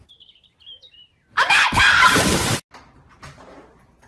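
A loud scream about one and a half seconds in, lasting just over a second and cutting off suddenly, with faint bird chirps before it.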